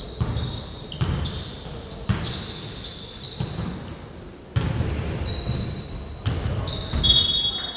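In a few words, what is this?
basketball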